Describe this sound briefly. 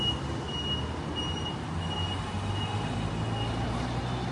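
Street traffic.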